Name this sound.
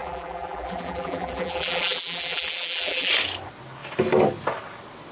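timber beam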